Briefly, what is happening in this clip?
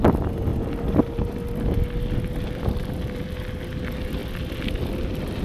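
Bicycle ride on a paved greenway: wind on the microphone and a constant low rumble of riding.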